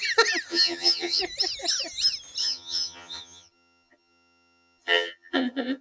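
A man laughing hard in a rapid run of high-pitched cackles, about four or five a second, which breaks off about three seconds in. After a short pause, a few more gasping bursts of laughter come near the end.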